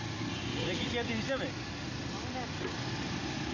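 Busy fish-market background: voices talking briefly over a steady low rumble, with a single sharp click about three seconds in.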